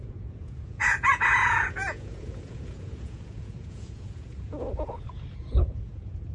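Red junglefowl rooster crowing once, a short crow of about a second, starting about a second in. A fainter, lower call follows a few seconds later.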